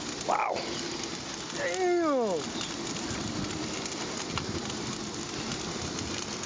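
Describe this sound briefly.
Large bonfire of wood and old doors burning hard: a steady, dense crackling like heavy rain.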